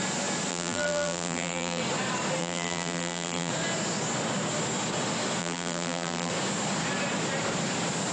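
Steady rushing noise of an automotive spray-paint booth: paint spray guns hissing and booth air moving without a break. Faint voices call out over it.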